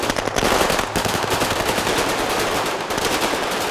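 Automatic rifle fire in a firefight: many shots in rapid, overlapping bursts, breaking out abruptly.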